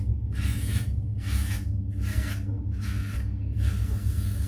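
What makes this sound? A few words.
razor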